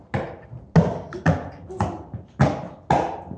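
Skateboard wheels slapping down again and again on a concrete floor, about two clacks a second, each ringing briefly in the big shed: the rhythm of tic-tacs, the board's nose lifted and set down from side to side.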